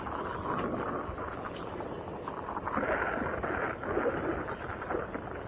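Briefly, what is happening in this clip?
Onewheel electric board rolling fast over a sandy dirt trail, its tyre and motor giving an uneven noise that swells and fades.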